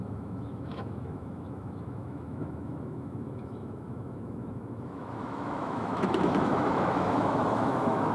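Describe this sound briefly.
Road traffic rumbling.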